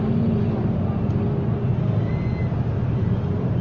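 Steady, loud low rumble of busy street noise, with faint voices mixed in.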